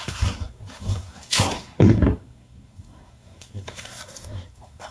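A large thin sheet being lifted and moved on a cutting mat, rustling and flexing, with a sharp thump about two seconds in. A few faint clicks follow.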